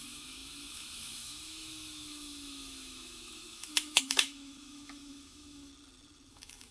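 Exposed brushed DC starter-motor armature spinning on its brushes, driven from a 12-volt jump pack with a hand-held permanent magnet as its only field: a steady whirring hum with a faint high whine. There are a few sharp clicks about halfway through, more near the end, and the hum fades in the last seconds.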